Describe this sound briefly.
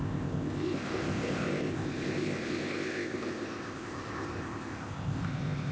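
City street traffic.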